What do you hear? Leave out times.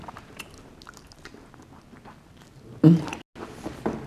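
Close-up chewing and biting of a pizza slice, with wet mouth sounds and crunching of the crust.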